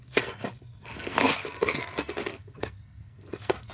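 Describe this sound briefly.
A small plastic tub scraping and clattering over asphalt in irregular bursts as a dog pushes it along.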